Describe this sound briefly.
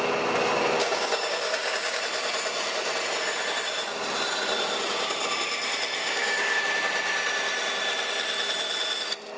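Small Delta bandsaw running and cutting through plywood: a steady motor whine under the hiss of the blade in the wood.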